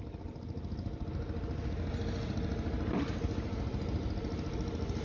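A small engine running steadily at idle, with one sharp click about two and a half seconds in.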